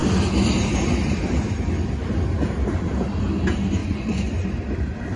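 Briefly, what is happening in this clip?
Covered hopper cars of a BNSF grain train rolling past: a steady rumble and clatter of steel wheels on the rails.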